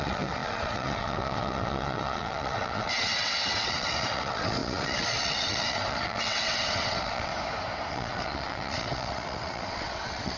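First Great Western HST (InterCity 125), its Class 43 diesel power car and Mark 3 coaches rolling slowly along the platform with a steady rumble. From about three to seven seconds in, a high, hissing squeal from the wheels on the rails comes and goes.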